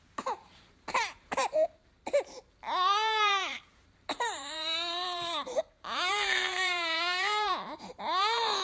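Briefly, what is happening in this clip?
Baby crying: a few short fussing cries.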